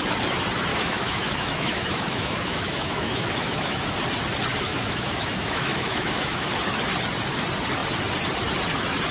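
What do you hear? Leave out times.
Whitewater rapids of a fast mountain river rushing over boulders: a steady, dense hiss of water with no breaks.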